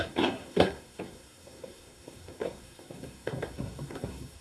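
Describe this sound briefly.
Stainless steel gooseneck kettle and its lid dial thermometer being handled: a string of small metallic clicks, clinks and scrapes as the probe is fitted through the lid and the dial turned.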